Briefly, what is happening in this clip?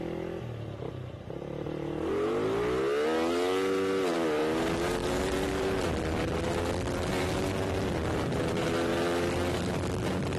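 Suzuki motorcycle engine with a reground racing intake camshaft, accelerating hard.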